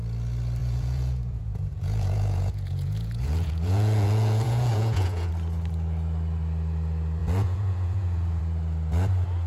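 Off-road pickup truck engine idling under load on a climb. Its revs climb sharply about three and a half seconds in, hold for a second and fall back to idle. Two short throttle blips follow near the end.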